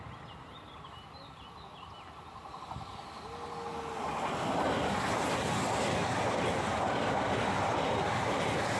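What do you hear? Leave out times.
A two-unit AGC regional train passing at speed.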